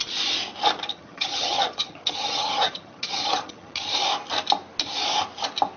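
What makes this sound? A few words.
vegetable peeler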